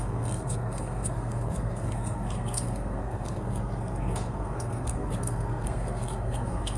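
Oiled fingers pressing soft rice-flour dough into a plastic kozhukattai mould: many small sticky clicks and squishes, over a low steady hum.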